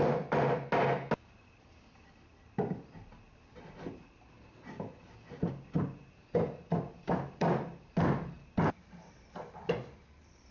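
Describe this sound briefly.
Hammer or mallet taps on wooden chestnut boards, knocking the glued finger-jointed panels of a chest together.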